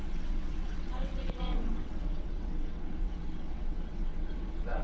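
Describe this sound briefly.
Water running without stopping into a toilet cistern whose flush is faulty.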